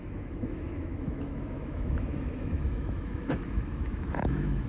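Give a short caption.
Box van's engine running at low speed as it is manoeuvred, a low rumble growing louder.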